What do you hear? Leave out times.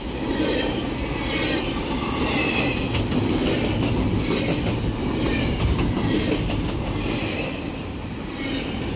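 Double-stack intermodal freight train's well cars rolling past at close range: a steady rumble of steel wheels on rail.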